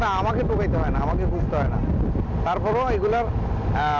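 A man talking over a loud, steady low rumble from the river launch he stands on, mixed with wind on the microphone.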